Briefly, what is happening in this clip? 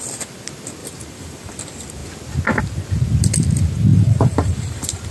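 Knocks and thuds on an old wooden plank roof as a man moves about on it with a metal bar.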